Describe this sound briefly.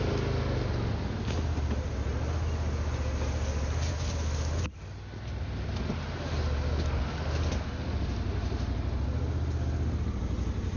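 Polaris Sportsman 1000 ATV's twin-cylinder engine running under load while riding off-road.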